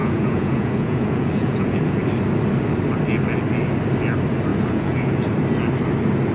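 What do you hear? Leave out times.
Steady cabin noise of an Airbus A220-100 airliner in cruise, the rush of airflow and its two Pratt & Whitney PW1524G geared turbofans. Faint voices of other passengers come and go.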